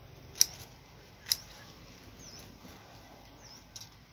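Two sharp snips about a second apart as choy sum stems are cut, with a fainter click near the end. A faint high chirp repeats about once a second behind it.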